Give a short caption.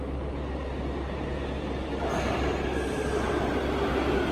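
Bucharest Metro train approaching on the track, growing gradually louder.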